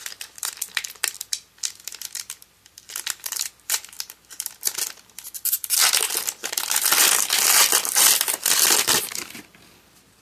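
Foil wrapper of a Pokémon Lost Origin booster pack crinkling in the hands in scattered crackles, then torn open in a dense stretch of crinkling and tearing from about five and a half to nine and a half seconds in. Near the end there are only a few faint clicks.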